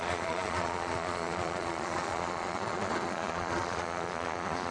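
Steady running noise inside the passenger cabin of a Siemens-Duewag U2 light rail car, rolling along the track at speed.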